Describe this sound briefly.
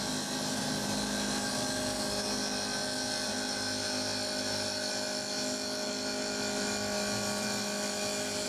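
CNC wood lathe turning a stair leg: the spindle motor's whine and the cutter shaving the spinning wood blank, a steady cutting hiss with several steady tones.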